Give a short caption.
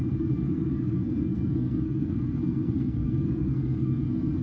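Steady cabin noise inside a Boeing 777-300 airliner descending on approach: a loud, even rumble of engines and airflow, with a faint steady high tone above it.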